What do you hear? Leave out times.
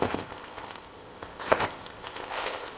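Plastic packaging crinkling and rustling, with a few knocks from a cardboard box, as a polisher and its pads are unpacked.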